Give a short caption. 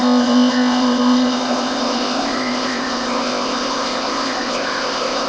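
Electric mixer grinder with a stainless-steel jar running steadily, grinding sugar into a fine powder.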